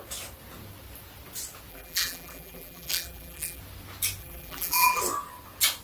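Metal spoons clinking and scraping against bowls at a meal: scattered short taps, with one louder clink about five seconds in that rings briefly.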